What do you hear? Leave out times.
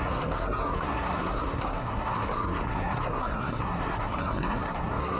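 Steady ride noise from a bicycle at speed: wind rushing over an action camera's microphone mixed with the hum of wide 700x45c tyres rolling on asphalt, with a wavering mid-pitched hum running through it.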